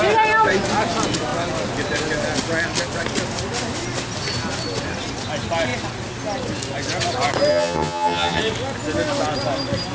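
Distant voices of players and spectators across an open ball field, with a loud shout or call just after the start. A few sharp knocks cut through, the clearest about three quarters of the way in.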